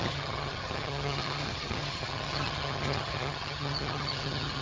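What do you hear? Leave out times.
Heavy diesel earthmoving machinery running at a steady engine note.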